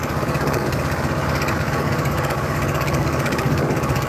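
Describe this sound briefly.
Fishing boat's engine running steadily with the boat under way, with water and wind rushing past the hull.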